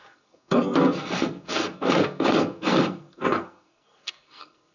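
Threaded fuel tank strainer of a Mercedes-Benz 560SL being unscrewed by hand from the tank: a quick run of about eight scraping strokes, roughly three a second, with a sharp click near the start, then a couple of faint ticks.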